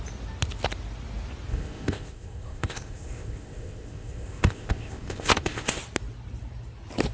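Fireworks going off in the background: irregular sharp pops and cracks, several bunched together around the middle, over a steady low hum.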